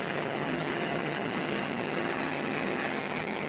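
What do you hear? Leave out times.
Antonov An-225 Mriya's six D-18T turbofan engines passing low overhead on landing approach.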